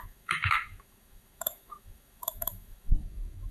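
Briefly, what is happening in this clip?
Computer mouse clicks, single and spaced irregularly, about nine in all.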